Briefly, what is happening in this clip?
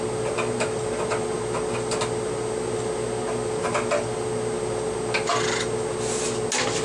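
Steady hum of a vintage IMSAI 8085 computer system with scattered clicks. The first light clicks are keystrokes as a filename is typed at the terminal. The later, stronger clicks, some in pairs, are the North Star floppy disk drive stepping as the macro assembler and its library files load from disk.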